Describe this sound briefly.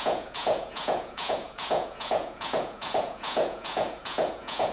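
Jump rope skipping on a wooden floor.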